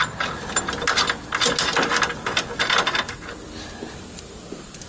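Hand socket ratchet clicking in several short runs while loosening a 17 mm fan shroud bolt, with the clicking dying away in the last couple of seconds.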